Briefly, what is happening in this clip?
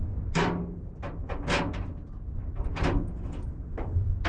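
A string of short knocks, clinks and scrapes from hand tools and parts being handled, about a dozen irregular strokes, over a steady low rumble.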